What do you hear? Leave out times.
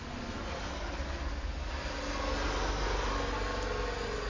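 A road vehicle passing by.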